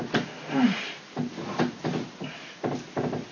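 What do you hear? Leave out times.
A person tied with rope rolling and straining on a bed: irregular rustling and soft knocks of the body on the mattress and sheet.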